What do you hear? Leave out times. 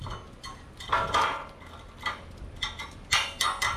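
Steel plate held in pliers being struck again and again with a hammer to knock torch-cutting slag off its edge, the plate ringing with each blow.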